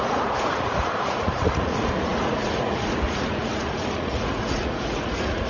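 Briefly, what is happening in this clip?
Bicycle ride along a road.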